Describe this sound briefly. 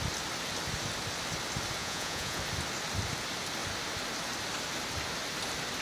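Steady rain falling on grass, gravel and puddles: an even hiss.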